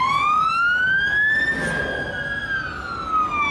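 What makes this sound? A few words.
fire engine siren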